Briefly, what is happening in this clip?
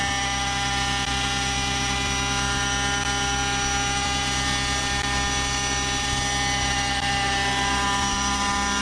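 Gas-powered RC helicopter's small two-stroke engine and rotor spooling up.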